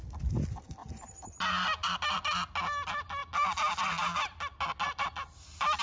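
A group of white domestic geese honking loudly in rapid, overlapping calls, starting about one and a half seconds in, with short lulls near the end.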